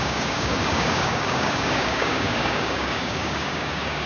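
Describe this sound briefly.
Ocean surf.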